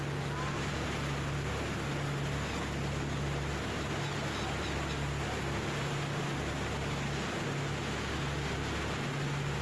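Tour boat's engine drone, a low hum with a note that swells and fades about once a second, under the steady rush of the churning wake.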